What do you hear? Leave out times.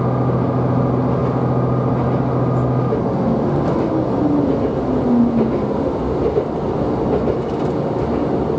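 Diesel railcar heard from inside the cabin, running under power with a steady engine drone whose pitch creeps slowly upward.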